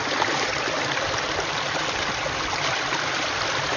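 Shallow rocky stream running steadily over stones, a continuous trickling and flowing of water.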